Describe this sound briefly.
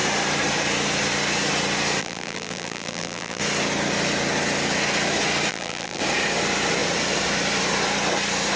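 Engine-driven pressure washer running steadily: the small engine's hum under the hiss of the high-pressure jet striking a semi truck's tanks and tyre.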